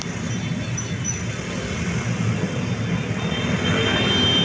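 Engines of a slow column of motorcycles and motorised tricycles running together as they ride past, a steady low drone of traffic.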